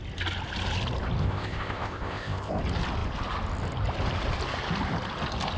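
Wind on the microphone and water washing around a boat at sea, a steady rushing noise with no distinct knocks or engine tone.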